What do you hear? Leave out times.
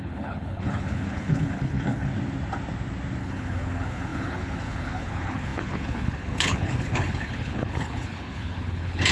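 Heavy diesel engines of dump trucks and an excavator running steadily with a low rumble.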